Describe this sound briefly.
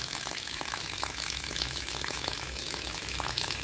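Steady rain falling on wet ground and puddles: a dense, even patter of drops.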